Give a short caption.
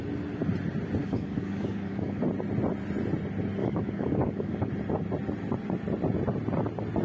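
Car engine running steadily while driving, with wind gusting across the microphone through an open window.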